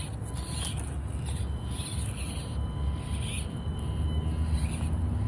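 Axial Deadbolt 1/24-scale RC rock crawler's small electric motor and geartrain whirring as it crawls over rocks, under a low rumble, with short high-pitched chirps coming and going.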